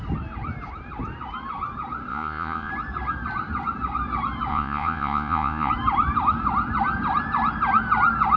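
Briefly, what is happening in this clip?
Fire engine sirens on an emergency run: a fast yelp and a slower wail sweep up and down together over the trucks' engine rumble.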